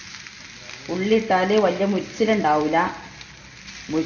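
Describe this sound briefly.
Bitter gourd slices sizzling in hot oil in a wok while a wooden spatula stirs them.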